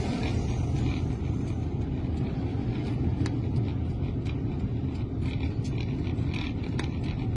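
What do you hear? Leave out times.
Steady low road and engine rumble heard from inside a moving vehicle, with a few short clicks and rattles scattered through it.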